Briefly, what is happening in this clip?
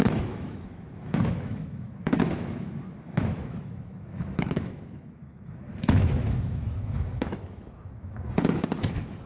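Fireworks display.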